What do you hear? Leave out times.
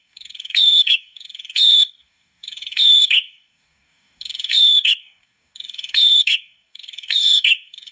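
Ashy tailorbird (prenjak kepala merah) calling.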